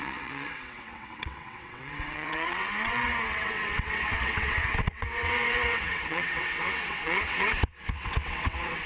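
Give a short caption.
Snowmobile's two-stroke engine running and revving up and down under changing throttle.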